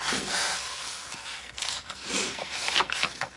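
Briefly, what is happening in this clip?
Paper pages of a handmade journal being flipped and handled.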